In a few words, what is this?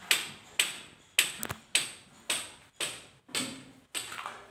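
tapping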